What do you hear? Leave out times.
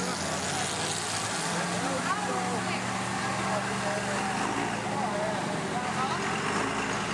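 Diesel pickup engine idling while hooked to a pulling sled.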